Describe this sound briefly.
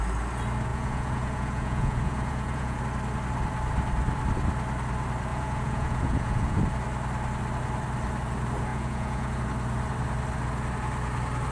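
Diesel engine of a mini excavator running steadily.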